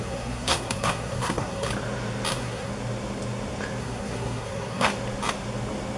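Irregular clicks of a computer mouse, its buttons and scroll wheel, as a web page is scrolled, about ten clicks bunched in the first half with a few more near the end. A steady low hum runs underneath.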